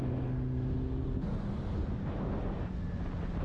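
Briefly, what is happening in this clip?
Outboard motor driving a small aluminium boat at speed.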